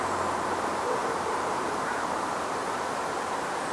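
Steady outdoor ambient hiss, with a faint low hooting bird call about a second in and thin high chirps at the start and near the end.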